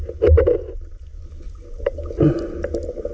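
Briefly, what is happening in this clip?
Underwater water noise heard through a submerged camera.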